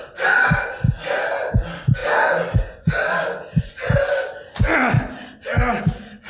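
A person gasping and panting hard in quick, voiced breaths, about two a second, with a short low thud under most of them.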